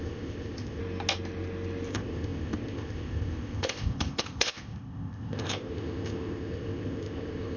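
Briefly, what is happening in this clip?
Several sharp snaps and rips of adhesive tape being pulled and torn from a roll while cardstock pattern pieces are handled, over a steady background hum.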